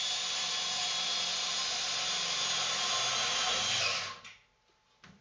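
Cordless drill driving a self-tapping screw through the indicator into a corrugated sheet-steel feed bin wall, running steadily and then stopping about four seconds in. A couple of faint clicks follow near the end.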